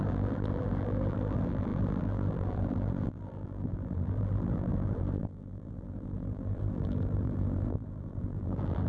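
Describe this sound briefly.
Diesel engine of a high-reach demolition excavator running steadily, a low drone.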